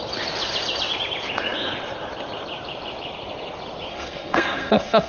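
A songbird singing one phrase of short high notes that step downward in pitch over about two seconds. Near the end come four or five short, sharp, louder sounds in quick succession.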